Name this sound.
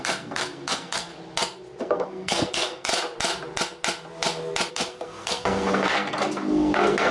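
pipe clamps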